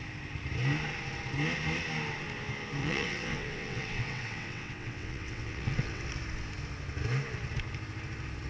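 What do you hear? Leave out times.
2017 Arctic Cat Mountain Cat snowmobile's two-stroke engine, revving up and down repeatedly while riding through deep powder.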